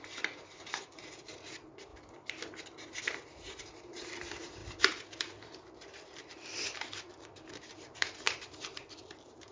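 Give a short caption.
A sheet of white paper being folded and creased by hand: irregular crinkles, rustles and sharp little crackles as the folds are pressed.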